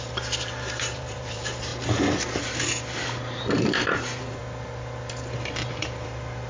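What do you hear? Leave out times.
Scattered light clicks, taps and clatter of a circuit board, heat-sink pad and plastic housing being handled and fitted back together.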